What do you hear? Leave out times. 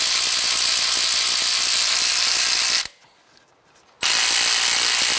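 Power ratchet running in bursts as it tightens the brake caliper bolts.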